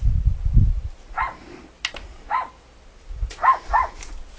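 A dog barking in short, high yaps, four of them, starting about one and a half seconds in. During the first second there are low knocks from handling on the work surface.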